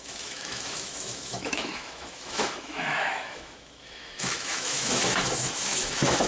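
Plastic wrapping rustling and crinkling as drum heads and parts are handled in a cardboard box, with a few light knocks. The rustling grows louder and busier from about four and a half seconds in.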